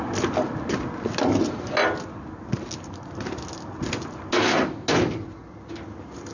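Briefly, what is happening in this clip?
A series of irregular knocks and clunks.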